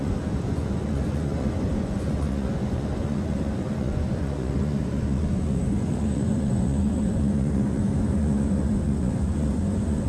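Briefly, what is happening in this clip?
Cessna Caravan's single Pratt & Whitney PT6A turboprop running steadily.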